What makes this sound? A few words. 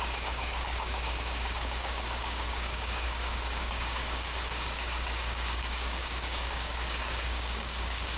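pencil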